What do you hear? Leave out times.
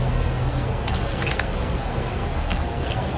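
Eating at a plate: a metal fork clicking and scraping against the plate as noodles and peas are picked up, with soft chewing, over a steady low hum.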